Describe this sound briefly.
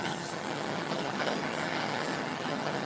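Sanyo 5000-series electric train running at speed, heard from inside the passenger car. There is a steady rumble of wheels on rail, with occasional clicks and a faint steady whine over it.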